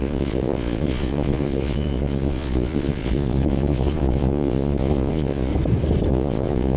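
Wind buffeting the microphone of a handlebar-mounted camera on a moving bicycle, with frequent small rattles and knocks from the bike rolling over asphalt.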